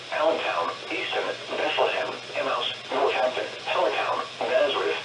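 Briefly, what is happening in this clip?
Speech only: a NOAA Weather Radio broadcast voice reading a severe thunderstorm warning, heard through a weather radio's small speaker, thin-sounding and without bass.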